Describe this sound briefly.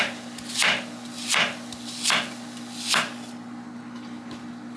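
Chef's knife slicing through apple and striking a wooden butcher-block cutting board.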